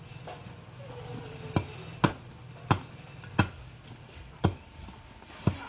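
Large curved machete-style blade chopping into a short upright log, about seven sharp chops at uneven intervals of half a second to a second, trimming the wood block into shape.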